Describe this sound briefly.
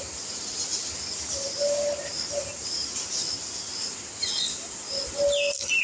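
Dawn birdsong.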